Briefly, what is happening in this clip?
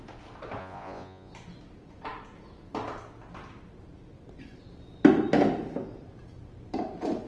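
Electric kitchen mixer grinder running with a small steel jar held down by hand.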